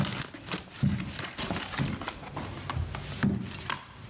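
Plastic carrier bag rustling and small cardboard boxes being handled and set down on the floor, giving irregular clicks and knocks; the loudest knocks come about a second in and again about three and a half seconds in.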